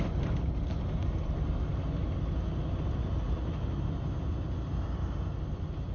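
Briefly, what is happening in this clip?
Converted school bus (skoolie) running, with a steady engine and road noise.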